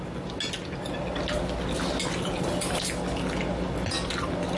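Metal forks and spoons clinking and scraping against ceramic bowls as two people eat, a handful of sharp clinks with the loudest about four seconds in, over a steady low hum.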